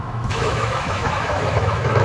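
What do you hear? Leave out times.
Water poured from a clay pot splashing steadily into a shallow pool.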